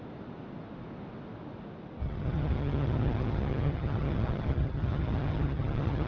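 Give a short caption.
Sea surf breaking on the beach below the cliffs, a steady wash of noise.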